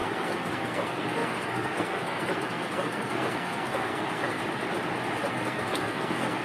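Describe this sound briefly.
Steady background noise throughout, with two brief rustles of printed paper sheets being handled.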